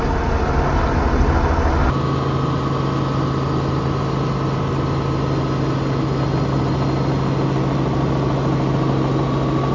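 An engine running steadily at idle, a low even hum with a fixed pitch; the sound changes abruptly about two seconds in and then runs on unchanged.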